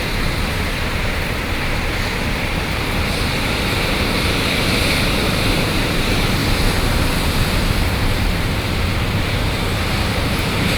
Hualien City, Taiwan - Sound of the waves
Sound of the waves, Binaural recordings, Sony PCM D50+ Soundman OKM II
Hualien County, Taiwan